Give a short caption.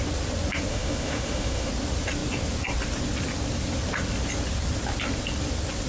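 Scattered sharp clicks of wooden chopsticks tapping and picking through dried anchovies on a ceramic plate, about ten light, irregular ticks over a near-silent background.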